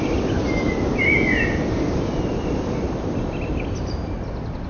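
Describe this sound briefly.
Birds chirping and calling again and again in short, quick notes, over a steady low rumble of outdoor background noise.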